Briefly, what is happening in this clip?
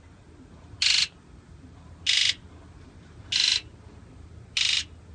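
Fuel injector solenoids of a 2001 Ford 7.3 Powerstroke diesel buzzing during a key-on, engine-off buzz test.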